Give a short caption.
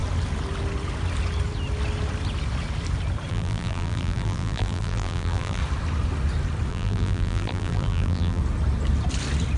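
Boat engine running with a steady low hum, with water splashing and trickling over it.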